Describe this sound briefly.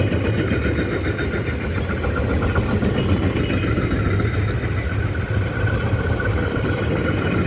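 Freight train of double-deck car-carrier wagons rolling past: a steady rumble and rattle of wheels on rails.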